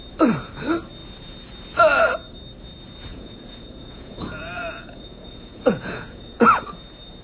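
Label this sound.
human groan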